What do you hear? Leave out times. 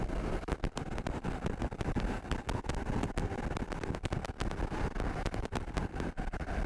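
Riding noise on a BMW F900R motorcycle: wind rushing and crackling on the helmet microphone over the parallel-twin engine running at road speed.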